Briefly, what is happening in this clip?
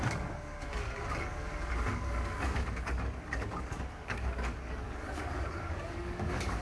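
Automated side-loader garbage truck with a McNeilus body working a curbside pickup: the diesel engine revs as the hydraulic arm lifts, dumps and lowers a wheeled cart, with a whine that rises and falls. Several sharp bangs come as the cart is shaken out and set back down.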